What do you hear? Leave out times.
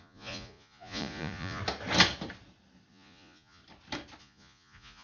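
Whirlpool dishwasher's wire racks being slid on their rails and handled.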